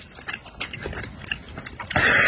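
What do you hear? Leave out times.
A person slurping spicy, sauce-coated noodles off chopsticks, with wet chewing between.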